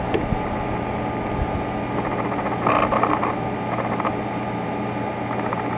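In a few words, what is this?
CD drive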